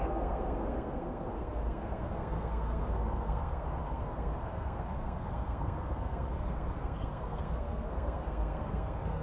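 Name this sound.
oystercatcher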